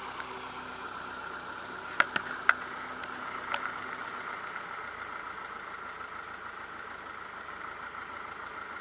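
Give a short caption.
Marquart Charger biplane's piston engine and propeller running at low power on the ground, a steady drone with a hiss of propwash.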